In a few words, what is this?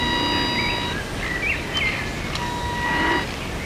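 RC boat motor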